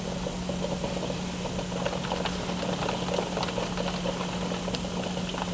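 Heavy rain pattering, with many small irregular drop ticks, heard through a window, over a steady low hum.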